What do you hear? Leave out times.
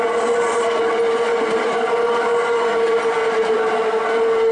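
Hankyu electric commuter train passing close on a sharp curve, its wheels running over the rails. A steady high tone is held throughout over the running noise.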